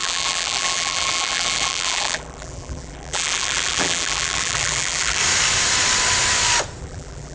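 Hand-held power tool running on the crankshaft hub bolts of a VW ALH TDI engine. It gives a steady whine over a hiss in two long runs of about three seconds each, and the whine sags as each run stops. A third run starts right at the end.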